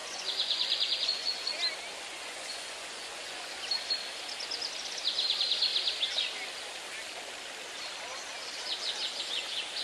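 A songbird singing a rapid high trill three times, each about a second long and several seconds apart, over a continuous murmur of distant voices.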